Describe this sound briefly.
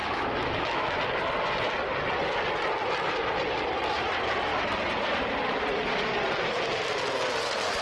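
An F-15 fighter's twin turbofan jet engines, heard as a loud, continuous roar from the jet flying overhead. A slow sweeping, phasing whoosh runs through it as the jet moves.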